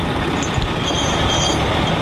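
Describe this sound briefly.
Heavy-haul truck's diesel engine running steadily.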